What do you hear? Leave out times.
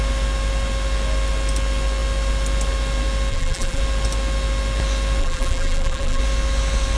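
Steady electrical mains hum with a few faint clicks.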